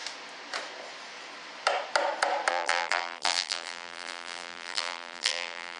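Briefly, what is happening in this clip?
Hammer striking a wood chisel in runs of quick, sharp taps with pauses between, chipping cured epoxy loose around a waxed wing-tip mould plug.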